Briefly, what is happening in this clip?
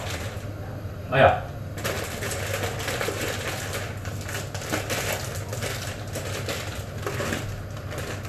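Food being stirred in a frying pan on a gas hob: a utensil clicks and scrapes against the pan.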